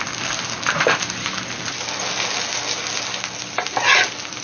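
Korean vegetable pancakes sizzling steadily as they fry in oil in a nonstick pan, with a spatula scraping against the pan about a second in and again, louder, near the end.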